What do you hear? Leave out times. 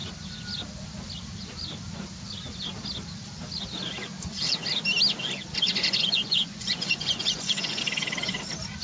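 Crested lark singing: phrases of quick, sweeping high whistled notes.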